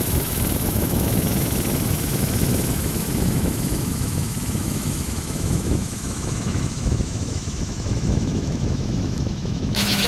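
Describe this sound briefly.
The spinning rotor of a wind-powered car whirring as the car is pushed off and rolls on tarmac, mixed with gusty wind noise.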